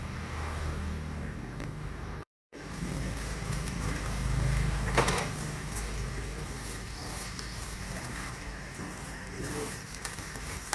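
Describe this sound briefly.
Cooking oil sizzling in a pan over a steady low rumble.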